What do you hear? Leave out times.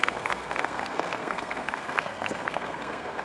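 Audience applauding.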